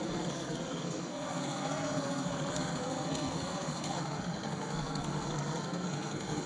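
Motor and gear drivetrain of an SCX10 III RC crawler running, a steady whine whose pitch wavers up and down with the throttle.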